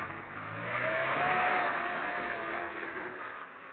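Manitou MLA 628 telehandler's engine running as the machine drives along, the sound swelling for about two seconds and then fading, with a faint whine that rises slightly and then holds.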